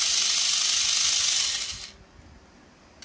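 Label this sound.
electric screwdriver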